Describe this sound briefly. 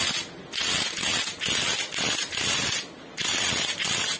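Powerbilt PBT-CL-WR21 cordless 3/4-inch impact wrench run with no load.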